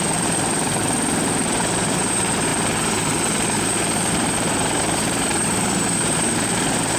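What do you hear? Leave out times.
Bell 412EP helicopter running on the ground with its four-blade main rotor turning: a steady high turbine whine above constant rotor and engine noise.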